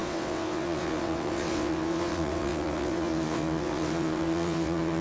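Motor of a small inflatable boat running at a steady speed, a constant hum that doesn't change in pitch, with wind and water noise around it.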